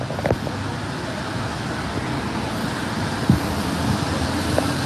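City street traffic noise, a steady low rumble of vehicles, with a sharp knock about half a second in and a duller thump about three and a half seconds in.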